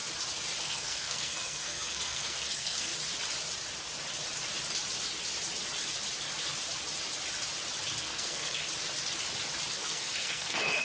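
A steady, even hiss of water, with a brief sharper rush near the end.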